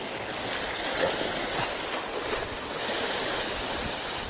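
Sea waves washing and splashing against a rocky shore, a steady rushing hiss of surf.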